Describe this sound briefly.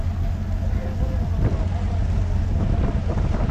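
Steady low rumble of a moored fishing boat's engine running, with voices in the background.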